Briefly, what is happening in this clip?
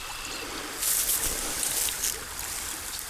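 Small creek running over a riffle, with wind rumbling on the microphone and a few short clicks and rustles of handling.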